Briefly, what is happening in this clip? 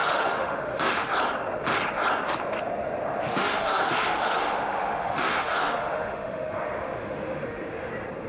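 Rifle shots fired at will, about two dozen single reports and quick clusters at irregular intervals, over a continuous background din that swells and fades.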